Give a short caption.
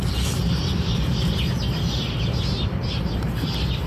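Steady low wind rumble on the phone microphone, with faint bird chirps.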